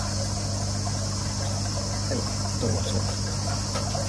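Aquarium pump running: a steady low hum under a constant high hiss of moving water, with a few faint small knocks about halfway through.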